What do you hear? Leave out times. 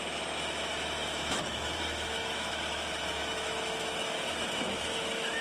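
Bobcat T590 compact track loader's 66 hp Doosan diesel engine running steadily while the machine drives and turns on its rubber tracks.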